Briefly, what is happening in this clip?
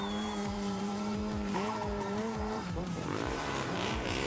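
Sport motorcycle engine held at high, steady revs with a few brief dips while the rear tyre spins and squeals in a smoking burnout circle.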